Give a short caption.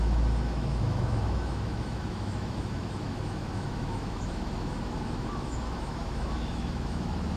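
Low rumble of distant road traffic that swells and fades.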